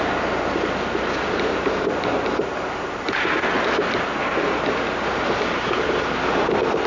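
Steady background noise of a large church interior, with scattered light knocks and clicks. Near the end the sound cuts out abruptly for a moment and comes back quieter, as at a recording cut.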